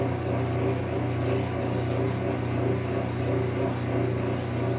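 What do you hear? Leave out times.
A steady low hum with pigeons cooing softly, and brief rustles of newspaper and tissue as the bird is wiped clean.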